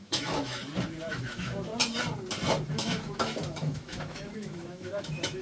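People talking indistinctly in a small room, with a few brief clicks and knocks among the voices.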